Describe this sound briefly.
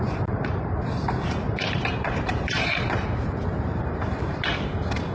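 A long wooden stick knocking and scraping on asphalt as a dog carries it, heard as irregular light clicks over a steady low background noise.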